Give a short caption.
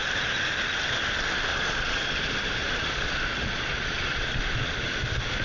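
Steady rush of whitewater rapids around a slalom canoe as it is paddled through the course, with a few faint low thumps from the boat and paddle.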